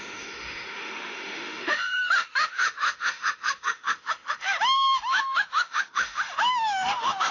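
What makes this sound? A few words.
laughter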